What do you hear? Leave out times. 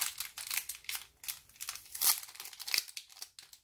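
Thin clear plastic jewelry bags crinkling as they are handled, in a run of irregular crackles.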